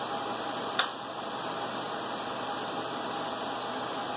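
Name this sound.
screwdriver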